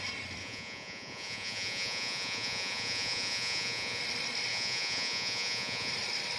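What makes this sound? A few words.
CNC spindle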